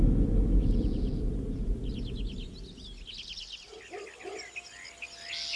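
A deep rumble dies away over the first three seconds, and birds start chirping in quick runs of short notes that grow busier toward the end.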